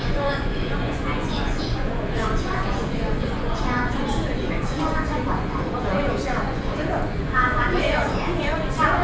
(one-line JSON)
{"title": "Taipei, Taiwan - in the MRT train", "date": "2012-10-28 16:26:00", "latitude": "25.04", "longitude": "121.52", "altitude": "20", "timezone": "Asia/Taipei"}